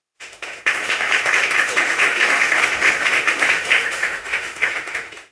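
Audience applauding, starting about half a second in and dying away just before the end.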